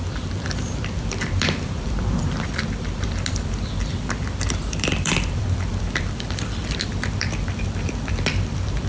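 A long-haired ginger cat crunching dry kibble from a metal bowl: faint, irregular chewing clicks, with two sharper clicks about one and a half and five seconds in.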